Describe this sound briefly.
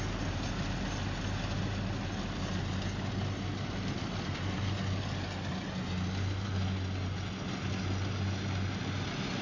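Road traffic: a steady low engine drone.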